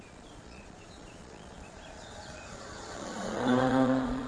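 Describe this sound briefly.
Electric E-flite Beaver 25e RC plane's 42-size brushless motor and 13x6.5 propeller humming as it flies past low overhead.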